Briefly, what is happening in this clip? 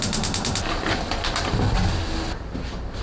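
A fast run of mechanical clicks, ratchet-like, that thins out into scattered clicks with two dull knocks.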